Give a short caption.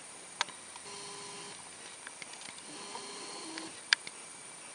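Night insects chirring in a steady high-pitched drone, with a few sharp clicks.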